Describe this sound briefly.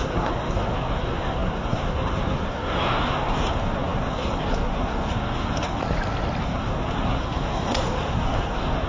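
Steady rush of a shallow stream flowing along a concrete drainage canal, broken by a few sharp clicks and a couple of soft scuffs.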